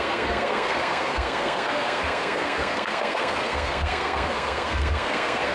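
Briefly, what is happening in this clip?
Steady rush of flowing river water.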